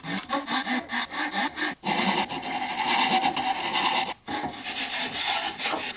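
Hand file scraping along the edge of a hardwood board held in a vise, in repeated strokes that shape the cut profile of a dog-bed side. There are short breaks about one and a half and four seconds in.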